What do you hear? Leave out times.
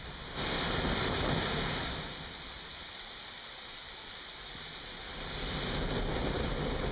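A wave-driven coastal blowhole gushing: seawater pushed in by the waves forces river water up through a hole in the rock as a spout of spray.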